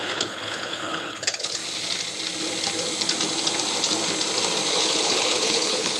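Model Drewry 04 diesel shunter running on model railway track, hauling wagons: a steady whirr from its small electric motor and gears, with scattered clicks from the wheels on the track. The sound shifts about a second in and cuts off just before the end.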